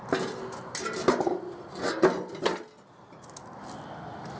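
Cast-iron brake drum being set down into a steel lawnmower deck: about half a dozen metal clanks and scrapes with a short ring, over the first three seconds or so.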